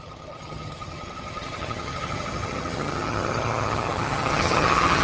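A motor vehicle's engine running close by, growing steadily louder toward the end and then beginning to fade, as if passing.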